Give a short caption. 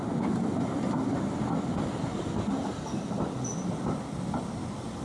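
A train of vintage railway carriages rolling past at low speed, its wheels clicking over the rail joints.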